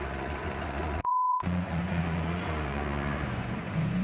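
Off-road 4x4 engines running in the mud during a tow recovery, rising in pitch near the end as one is revved. About a second in, all other sound cuts out for a moment and a short steady beep sounds.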